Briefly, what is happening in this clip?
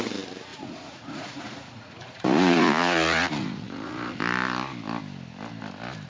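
Enduro motorcycle engines revving hard, their pitch repeatedly climbing and dropping as riders accelerate and shift through the course. The sound changes abruptly a few times from one bike to another.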